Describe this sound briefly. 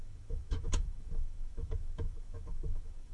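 Hands handling painted pressed-steel Tonka toy body parts close by, giving a dense low thumping rumble with a few sharp metallic clicks and taps as the pieces are fitted together.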